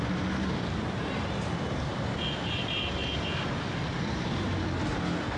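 Steady outdoor background noise like distant road traffic, with a short run of high chirps about two and a half seconds in and one brief high call near the end.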